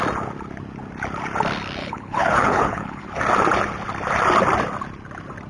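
Soft splashing and sloshing of shallow seawater, coming in four gentle swells about a second apart.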